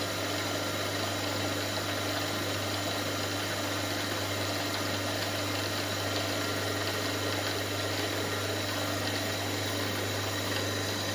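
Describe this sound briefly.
Small milling machine's spindle motor running steadily while a small drill bit is fed down into a brass workpiece to drill a shaft hole.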